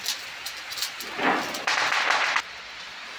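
Diwali sparklers fizzing with small crackles, then a louder hissing, crackling spray of sparks that cuts off abruptly. Near the end a ground firework starts hissing as it sprays sparks.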